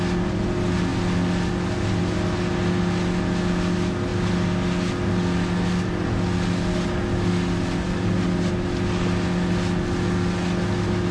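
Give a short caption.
Engine droning at a steady, unchanging speed, an even hum that holds throughout.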